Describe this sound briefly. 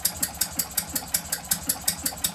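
Miniature twin-cylinder hot-bulb semi-diesel engine running on kerosene, firing in a fast, even, unbroken beat of sharp knocks.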